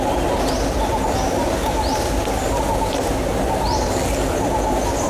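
Steady low background noise with a bird giving short rising chirps about once a second, and a couple of faint clicks.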